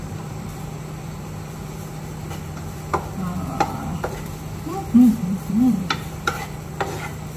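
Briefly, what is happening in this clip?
Shredded ginger and spring onion sizzling in hot oil in a stone-coated non-stick wok, stirred and scraped with a plastic spatula, with scattered clacks of the spatula against the pan.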